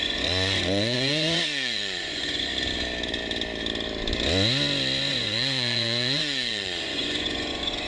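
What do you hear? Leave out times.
Husqvarna 346XP two-stroke chainsaw revving up and down in short bursts, with two longer spells at a steady, lower engine pitch while it cuts through wood.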